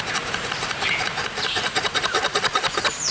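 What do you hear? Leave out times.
Large knife blade scraping and shaving a bamboo shaft, in repeated rasping strokes.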